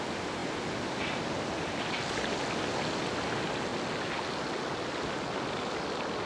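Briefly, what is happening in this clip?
Steady rushing noise of a bicycle ride: wind on the microphone and tyres rolling over a sandy, gravelly path, with a few faint small ticks.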